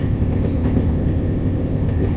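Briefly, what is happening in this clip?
CSX mixed manifest freight cars rolling past at speed: a steady rumble of steel wheels on rail, with scattered clicks.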